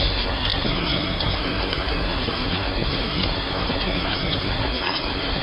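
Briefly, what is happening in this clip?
Wild European hedgehog eating, heard as faint, scattered soft clicks of chewing over a steady hiss.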